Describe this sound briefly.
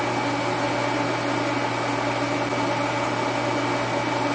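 Steady, unchanging hum of an electric fan or blower with a faint high whine above it.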